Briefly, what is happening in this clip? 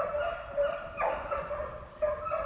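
A pack of deer hounds baying and bawling in full cry as they run a deer, many voices overlapping.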